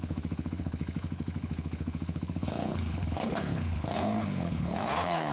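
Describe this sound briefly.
Suzuki Raider 150 carb-type single-cylinder four-stroke, built up to 220cc with a stroker crankshaft and a DBS exhaust, idling steadily.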